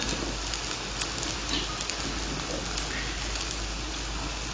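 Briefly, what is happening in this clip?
Hot pot simmering on a tabletop burner, a steady hiss, with scattered light clicks of chopsticks and dishes and eating sounds.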